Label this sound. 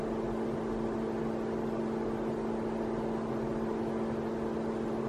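machine hum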